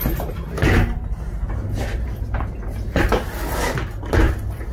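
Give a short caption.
BMX bike knocking on pavement during tricks: scattered sharp knocks and clacks as the wheels drop and land, over a low rolling rumble.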